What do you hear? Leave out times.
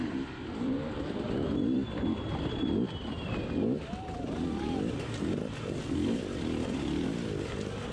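Two-stroke enduro motorcycle engine, heard from onboard, revving hard with the throttle constantly opening and closing as the bike is ridden over rough ground.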